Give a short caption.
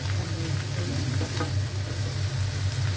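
Shell-on prawns sizzling on a hot ridged grill pan, a steady hiss over a steady low hum, with a few sharp clicks of metal tongs against the pan as they are turned.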